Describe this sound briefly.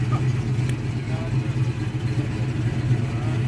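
A vehicle engine idling steadily with a constant low hum.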